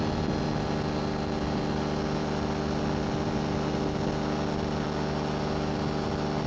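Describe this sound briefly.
Rotax 582 two-stroke twin engine of a Beaver RX550 ultralight running steadily in flight, with the propeller.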